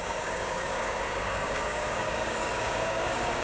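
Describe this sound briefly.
Six-axle 'Ludmilla'-type diesel locomotive hauling a train of tank wagons.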